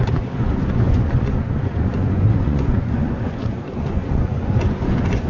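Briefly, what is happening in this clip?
A car driving on asphalt, heard from inside the cabin: a loud, steady low rumble of tyres and engine, with a few faint ticks.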